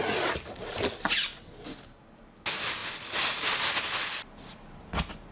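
A box lid being pulled open and tissue paper wrapping pushed aside: two stretches of paper rustling and scraping, then a single sharp tap near the end.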